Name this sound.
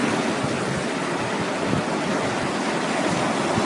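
ocean waves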